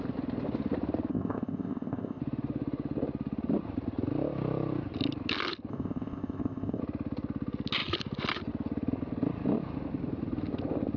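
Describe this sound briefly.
Enduro motorcycle engine running at low revs while picking its way over a rocky trail.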